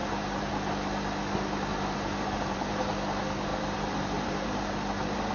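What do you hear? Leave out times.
Steady hum with an even hiss from aquarium air pumps and filters running, unchanging throughout.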